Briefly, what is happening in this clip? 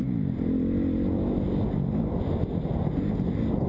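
Kawasaki KX250F's four-stroke single-cylinder engine under way, its pitch rising and falling again and again as it is revved up and backed off, over a steady low rumble.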